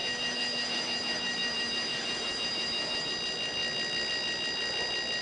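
A freight train rolling past, its wheels and cars rumbling under several steady high-pitched tones.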